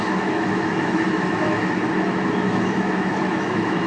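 A JR Hokkaido 735 series electric train running at speed, heard from inside the car: an even running noise with several steady humming tones.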